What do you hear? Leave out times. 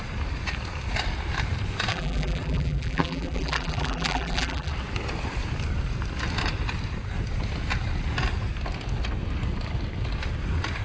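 Mountain bike descending a trail at speed: heavy wind noise on the microphone over constant rattling and frequent knocks from the bike on rough ground.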